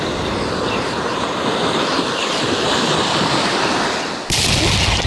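Small waves breaking and washing up a sandy beach, a steady rush of surf. About four and a half seconds in, the sound jumps suddenly to a louder, deeper rush with a run of quick clicks.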